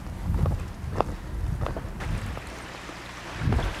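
Someone moving through brushy undergrowth: a few short sharp snaps of twigs or branches over an uneven low rumble of wind and handling on the microphone, which swells briefly near the end.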